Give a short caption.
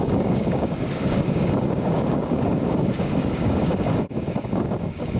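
A train heard from inside its own carriage at an open window, hauled by an LMS Black Five two-cylinder 4-6-0 steam locomotive. The locomotive's exhaust and the coaches' wheels on the track run as a dense, steady rumble. The sound jumps abruptly at a few points.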